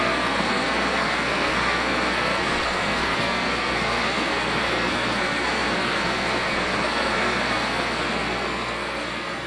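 Steady, even hiss with a low hum beneath it, fading out over the last couple of seconds.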